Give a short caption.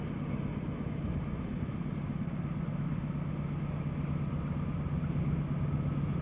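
Diesel-electric locomotive engine of an approaching passenger train: a steady low hum that slowly grows louder as the train draws nearer.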